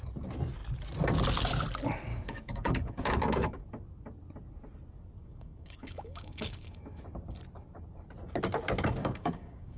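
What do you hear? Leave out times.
A landed snook being handled and unhooked: the fish kicking in the grip and the lure's hooks and metal gripper rattling and jangling.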